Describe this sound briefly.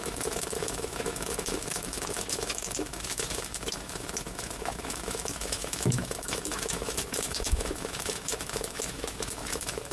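Metal spoon beating eggs in a ceramic plate: quick, irregular clicks of the spoon against the plate.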